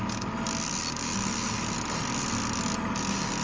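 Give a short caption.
Outboard motor running steadily at a constant low speed, with an even hiss of water and air over it.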